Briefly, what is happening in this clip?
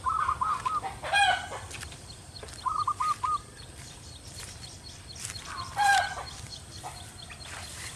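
Zebra doves calling.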